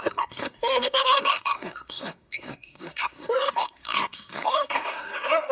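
A baby laughing hard in a run of short, high-pitched peals and giggles.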